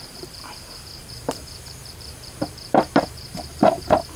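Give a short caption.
Bamboo pestle pounding chilies in a stone mortar with short, wet knocks.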